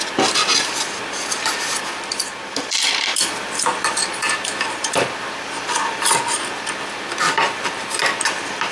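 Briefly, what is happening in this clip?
Irregular clicks, taps and clinks of small hardware and a wooden switch panel being handled on a workbench, as switches with threaded retaining rings are fitted and crimp spade connectors handled, with a few louder knocks.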